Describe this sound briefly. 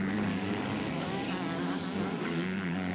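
Several motocross bikes racing, their engines revving up and down over one another in a loud, continuous din.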